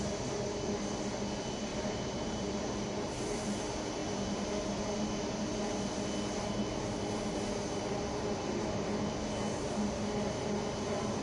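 Electro-galvanizing wire production line running: a steady mechanical hum from its drive motors and wire take-up spools, with several steady tones in it.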